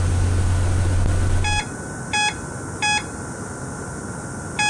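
PC speaker on a 386DX mainboard with AMI BIOS sounding POST beep codes: three short identical beeps about 0.7 s apart, a pause, then the pattern starting again near the end. Repeating three beeps is AMI's code for missing memory.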